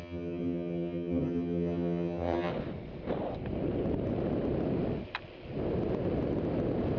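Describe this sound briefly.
Wind buffeting a bicycle-mounted GoPro's microphone, mixed with tyre rumble over a rough road surface, growing louder in stages as the bike gathers speed, with a few short knocks from bumps.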